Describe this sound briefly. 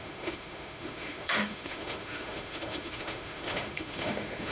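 Die in a tailstock die holder being turned by hand to cut a thread on a small steel pin held in a lathe chuck: irregular sharp metallic clicks and ticks with a few faint squeaks.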